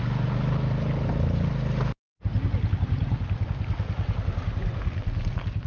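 Mountain bike ridden along a wet, muddy trail: a steady rush of wind buffeting the camera microphone over rumbling, bumping tyre noise. The sound cuts out for a moment about two seconds in.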